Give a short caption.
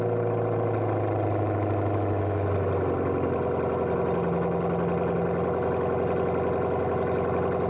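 Ford Mustang GT's V8 cold-started.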